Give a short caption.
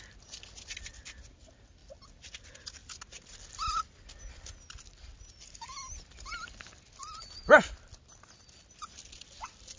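Eleven-week-old Miniature Pinscher puppies playing.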